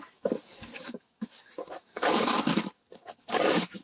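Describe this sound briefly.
Packing tape on a cardboard shipping box being slit with scissors and torn open.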